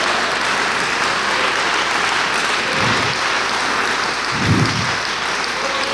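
Congregation applauding: steady, dense clapping in answer to a call to praise.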